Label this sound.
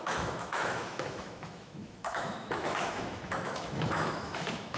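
table tennis ball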